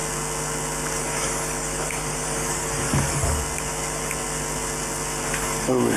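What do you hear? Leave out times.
Steady electrical mains hum.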